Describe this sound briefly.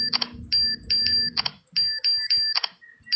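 Facemoji phone keyboard's keypress sound.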